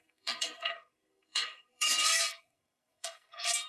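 Metal slotted spatula scraping against a buttered cast iron skillet in about four short strokes as the pancake is pushed around the pan to mop up the butter.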